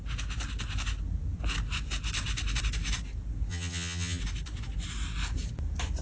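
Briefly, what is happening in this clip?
Art marker tip scratching across colouring-book paper in runs of quick back-and-forth strokes, with short pauses between the runs.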